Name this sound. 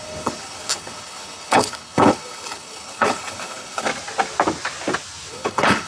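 knocks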